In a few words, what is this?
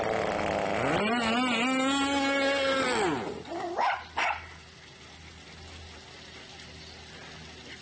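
RC car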